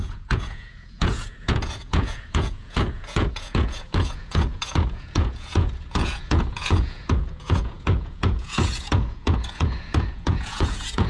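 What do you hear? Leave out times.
Club hammer beating lead flashing down against the base of a brick wall.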